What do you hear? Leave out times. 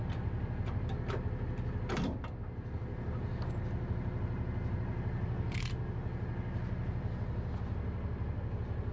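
Heavy tow truck's diesel engine idling steadily, with scattered sharp metal clanks and knocks from chains, straps and the wheel-lift being handled.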